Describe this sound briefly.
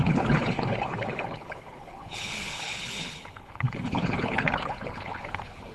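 A scuba diver breathing underwater through a regulator.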